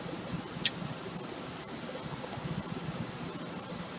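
A few faint, sharp clicks from a computer being operated, the loudest about a second in, over quiet room hiss.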